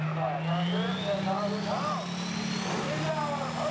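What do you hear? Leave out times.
Pro Stock pulling tractor's turbocharged diesel engine in a modified John Deere, revving up and pulling hard under load. The turbocharger's whine climbs steeply in pitch as it spools.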